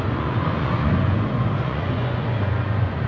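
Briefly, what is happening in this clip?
Steady motor-vehicle and road-traffic noise, a low engine rumble that swells and fades.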